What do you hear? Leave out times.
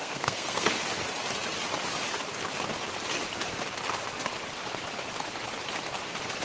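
Steady rain falling on dense broad-leaved vegetation, an even hiss dotted with sharp drop ticks, a few of them louder.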